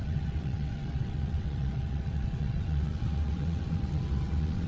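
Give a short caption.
Airliner cabin noise while circling on approach: a steady low rumble of jet engines and rushing air, with a thin steady whine running through it.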